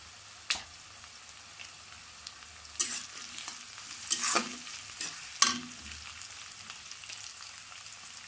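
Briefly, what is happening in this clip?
Sliced onions and whole spices sizzling in hot oil in a black karahi while they fry to brown, with a metal spatula scraping and clacking against the pan as they are stirred.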